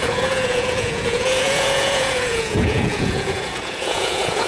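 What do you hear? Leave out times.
Electric dirt bike's motor whining as it is ridden, the pitch rising and falling with the throttle, over a steady rush of wind and tyre noise.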